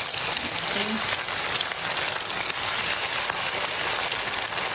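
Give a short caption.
Masala-coated fish pieces deep-frying in hot oil in a wok: a steady, dense sizzle of bubbling oil.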